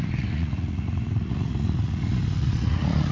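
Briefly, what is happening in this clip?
Motocross motorcycle engines revving hard and easing off, the pitch rising and falling repeatedly as the bikes accelerate, shift and pass by.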